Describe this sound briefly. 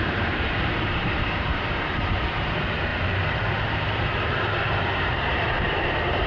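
Jet engines of an Airbus narrow-body airliner running at low thrust as it taxis onto the runway.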